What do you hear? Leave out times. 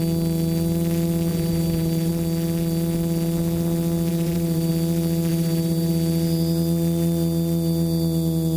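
DJI F450 quadcopter's electric motors and propellers whirring at a steady pitch, heard up close from the camera on the drone's frame.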